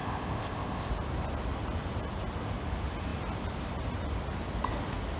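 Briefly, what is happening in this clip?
Steady high-pitched chirring of night insects, such as crickets, over a low outdoor rumble.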